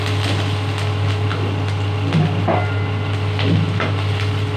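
Wooden spatula scraping and knocking against a kadhai as fried onion slices are pushed out of the tilted pan, in short irregular strokes over a steady low hum.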